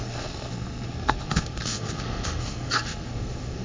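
Plastic snap-on lid being pried off a takeout food cup: a handful of faint clicks and rustles of the plastic rim, scattered through the middle.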